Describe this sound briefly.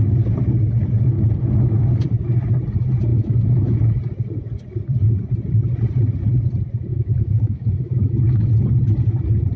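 A vehicle driving along a dirt airstrip.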